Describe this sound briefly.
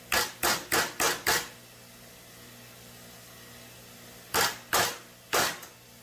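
Hammer blows on a bent steel engine push rod laid on a wooden block, straightening it.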